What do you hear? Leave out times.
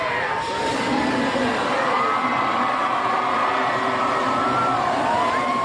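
Parade crowd cheering and shouting, many voices overlapping.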